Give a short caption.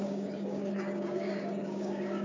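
Steady electrical hum, with a few faint scratches and taps of a marker writing on a whiteboard.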